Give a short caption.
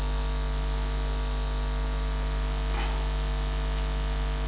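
Steady electrical mains hum.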